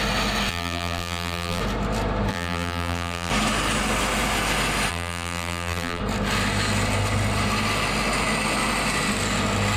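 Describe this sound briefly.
Bandsaw running steadily while its blade cuts a curve through a wooden board, working through relief cuts already sawn into the waste side.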